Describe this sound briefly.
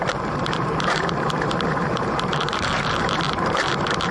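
Steady wind and road noise picked up by an action camera on a road bike as it rolls and gathers speed, with scattered faint clicks.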